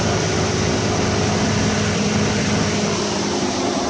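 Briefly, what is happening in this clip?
Yamaha 150 hp OX66 V6 two-stroke outboard running steadily at cruising speed under load, with a constant rush of wind and water.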